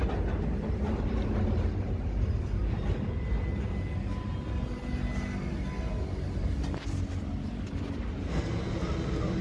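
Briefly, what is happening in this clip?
Steady low rumble of road traffic and heavy vehicles, with scattered knocks and clatter.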